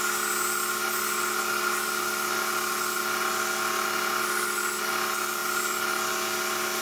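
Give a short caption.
Electric motor of a homemade wood lathe running steadily and spinning a wooden chess rook blank, a steady hum and whine with no cutting heard.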